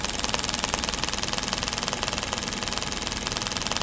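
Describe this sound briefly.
Homemade single-coil pulse motor, rebuilt from a shaded-pole motor with a Z-shaped rotor, running steadily. Its brush commutator contacts make a fast, even buzz of rapid clicks.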